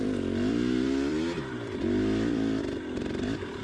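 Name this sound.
dirt bike engine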